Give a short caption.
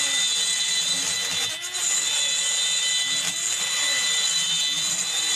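Straight rotary handpiece spinning a burr to grind out the port of an aluminium chainsaw cylinder. It makes a steady high whine, and its lower tone wavers up and down as the burr bites and eases off.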